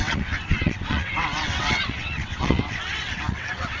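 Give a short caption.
A flock of Canada geese honking, with many overlapping short calls from the surrounding waterfowl and gulls. A loud low rumble of wind on the microphone rises and falls underneath.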